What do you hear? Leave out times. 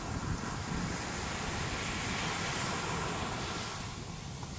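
Small waves breaking and washing up a sandy shore, under a steady rush of wind buffeting the microphone.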